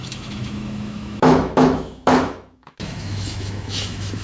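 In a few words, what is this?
cordless drill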